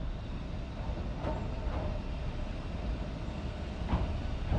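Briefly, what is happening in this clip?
Asunarou Railway 762 mm narrow-gauge electric train at a station platform.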